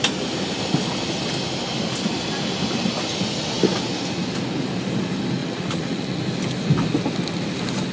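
Steady cabin noise inside an Airbus A320 during boarding: an even rush of air with a few faint clicks.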